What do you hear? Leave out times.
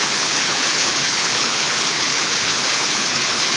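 Waterfall: a steady, unbroken rush of water pouring down a rock face and splashing into a pool below.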